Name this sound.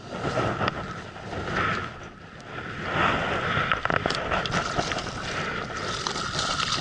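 fish splashing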